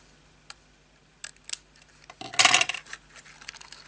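A few light clicks, then a short metallic clatter about two and a half seconds in: craft scissors being put down on a cutting mat while a small paper box is handled.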